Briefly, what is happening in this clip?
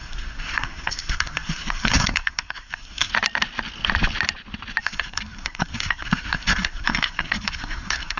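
Mountain bike ridden over a dirt trail: a steady rush of tyres on dirt, with rattling clacks and knocks as the bike rolls over roots and bumps.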